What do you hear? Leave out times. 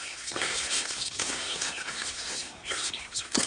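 Shredded-paper nest bedding rustling and crackling as hands sort budgie eggs in a nest box, with budgie chirps among the rustles.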